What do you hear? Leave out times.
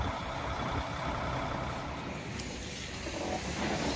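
Heavy diesel trucks running, with a steady low engine rumble that changes as the scene cuts.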